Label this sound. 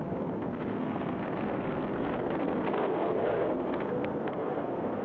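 wind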